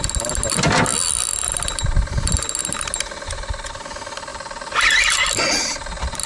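A spinning reel being cranked in short bursts with rapid clicking while a hooked fish pulls against the bent rod. A louder rushing noise comes in near the end.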